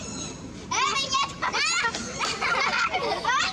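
Infant long-tailed macaque crying: a series of short, high-pitched, sharply rising-and-falling screeches in two runs, starting about half a second in.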